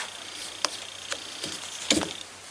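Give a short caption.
Hand work on carburetor parts and a paper gasket: scattered light clicks, taps and rustling.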